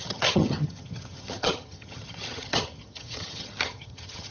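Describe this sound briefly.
White rubber gloves being pulled on and handled close to the microphone: a steady crinkling and rubbing.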